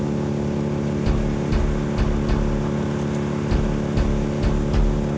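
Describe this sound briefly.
Top-handle chainsaw idling steadily close by.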